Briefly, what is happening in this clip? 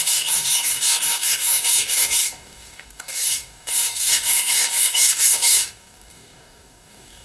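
Gloved hands scrubbing the wet, rusty steel blade of a machete with rapid back-and-forth strokes, stripping the black rust loosened by an electrolysis bath.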